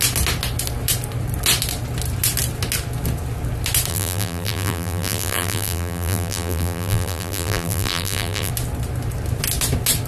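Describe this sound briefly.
Wood fire crackling, with irregular sharp pops and snaps, some much louder than others, over a steady low hum.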